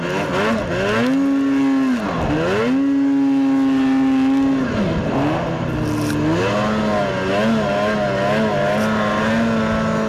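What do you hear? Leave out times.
Arctic Cat XF 8000 snowmobile's C-TEC2 two-stroke twin running hard under load through deep powder, its pitch rising and falling with the throttle.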